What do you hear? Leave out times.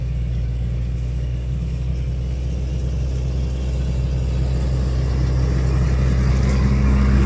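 Farm tractor's diesel engine idling steadily.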